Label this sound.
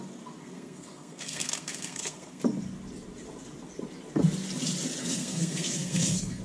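water tap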